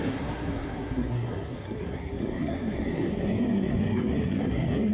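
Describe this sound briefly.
Inside a Sendai Subway Namboku Line car running between stations.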